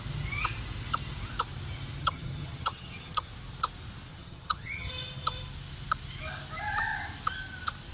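A young greater coucal giving a few short calls: a rising note about five seconds in and a cluster of chirps a couple of seconds later. Under them runs a sharp, even ticking about twice a second.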